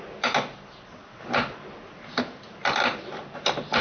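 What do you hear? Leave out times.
Ratcheting wrench tightening the nut on a car battery's positive terminal clamp.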